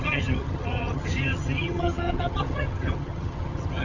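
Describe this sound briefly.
Honda S2000's four-cylinder VTEC engine heard from the cabin under hard acceleration: the revs climb high, drop sharply at two quick upshifts and climb again.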